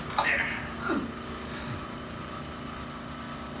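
A single sharp crack right at the start as a chiropractic adjustment releases a joint in the patient's hip and pelvis, followed by a steady low room hum.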